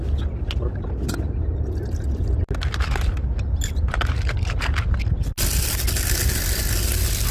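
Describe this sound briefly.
Coffee beans clicking into a small electric coffee grinder.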